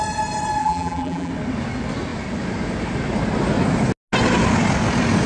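Train horn sounding over the rumble of a passing train, fading out about one and a half seconds in. The rumble of Indian Railways passenger coaches rolling past carries on, broken by a short dropout near the middle.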